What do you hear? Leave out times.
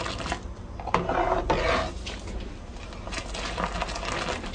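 A metal ladle beating hot, freshly boiled milk in a metal pot: a few separate swishing, splashing strokes.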